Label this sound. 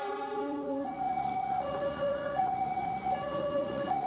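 level crossing alarm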